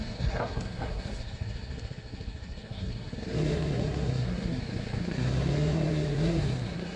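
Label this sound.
motorcycle engine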